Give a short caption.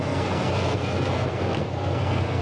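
Tank engine running with a steady, loud low rumble as tanks drive forward, with a few short sharp clicks over it.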